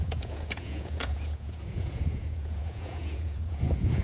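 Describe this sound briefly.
Handling noise of a layout blind's metal frame bar being fitted by hand.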